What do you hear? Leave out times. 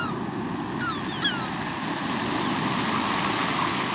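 Small waves breaking and washing up a shingle beach of rounded pebbles.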